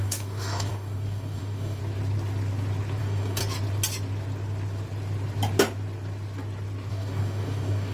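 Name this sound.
spatula and wok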